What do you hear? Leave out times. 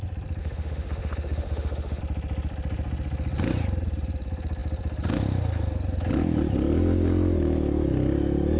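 Dirt bike engine heard close from on board, revving up and down over and over as it rides a dirt trail, with a few sharp knocks and rattles from the bike over rough ground.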